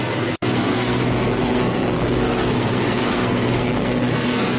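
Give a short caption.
A motorboat's engine running at a steady cruising speed, a constant drone over the rush of water and wind past the hull.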